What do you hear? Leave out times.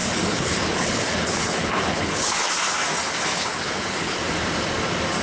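A steady rushing noise, with a few faint clinks from wire-mesh crate panels being handled.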